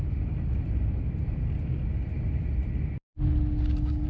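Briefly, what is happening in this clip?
Cabin noise inside a moving Lumo Class 803 electric train: a steady low rumble of the wheels and running gear on the track.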